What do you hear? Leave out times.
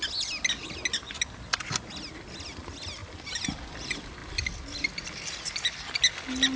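Many small birds chirping and calling over and over, with a few sharp clicks in between.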